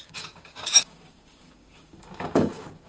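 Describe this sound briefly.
Aluminium extrusion frame rails and small metal parts of a laser engraver being handled and fitted together on a wooden bench: scattered metallic clinks and knocks.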